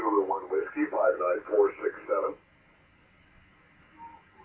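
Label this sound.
radio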